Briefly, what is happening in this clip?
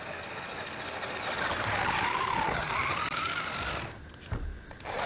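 Small electric drive motors of a cardboard remote-control rickshaw whining as it drives across a tiled floor.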